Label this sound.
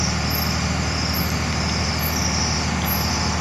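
insects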